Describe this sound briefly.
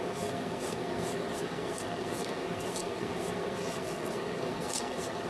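Paintbrush dabbing and dragging short strokes of thick paint across a sheet.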